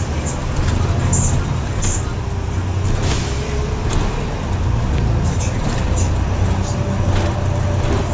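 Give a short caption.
Cabin noise of a double-decker bus on the move: a steady low engine drone with frequent short rattles and knocks from the bodywork.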